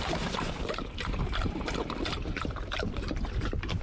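Doberman lapping water from a plastic bottle held to its mouth: a quick, irregular run of wet clicks and slurps.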